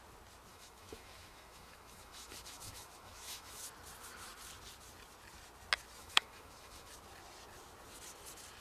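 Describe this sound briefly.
Cloth rag rubbing along a wooden walking stick in repeated faint strokes, wiping back excess boiled linseed oil.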